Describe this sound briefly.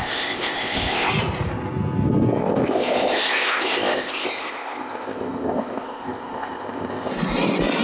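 A 1/12-scale MN99S RC crawler's small 260-size electric motor and drivetrain whining as the truck crawls over rock, with its tyres scrabbling on the stone.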